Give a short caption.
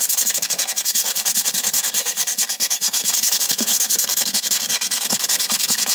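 Sandpaper rubbed by hand on plywood in quick back-and-forth strokes, sanding off peeled tape adhesive.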